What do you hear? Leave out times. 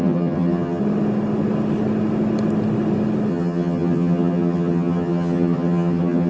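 Car driving at a steady pace: a continuous drone of engine and road noise with a steady low hum.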